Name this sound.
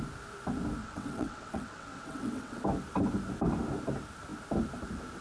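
crab pot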